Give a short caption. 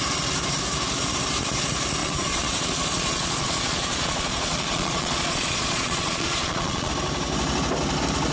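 Home-built bandsaw mill running and ripping a long acacia log lengthwise.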